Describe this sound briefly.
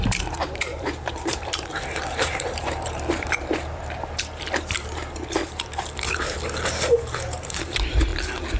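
Close-miked eating sounds: wet mouth clicks and smacking as soup is sucked off the fingers and soft food is chewed.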